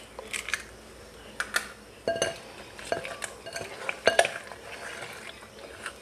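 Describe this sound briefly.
A spatula stirring an egg into creamed butter and sugar in a bowl, scraping and knocking against the bowl's sides in irregular strokes.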